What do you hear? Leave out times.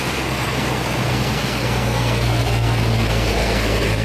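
Rushing of a muddy river in flood.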